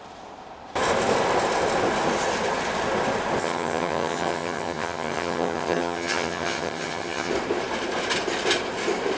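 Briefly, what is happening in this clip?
Class 37 diesel locomotive running over pointwork, a steady engine and wheel rumble with a dense run of wheel clicks over the rail joints and points.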